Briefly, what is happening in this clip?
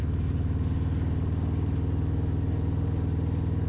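Harley-Davidson Road Glide Special's Milwaukee-Eight 114 V-twin running steadily under way through a Vance & Hines Power Duals header and Cobra Neighbor Hater slip-on mufflers.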